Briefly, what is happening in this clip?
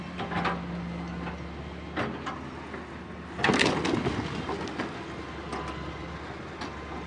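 Hitachi wheeled excavator's engine running steadily while its bucket smashes wooden and sheet-metal shacks.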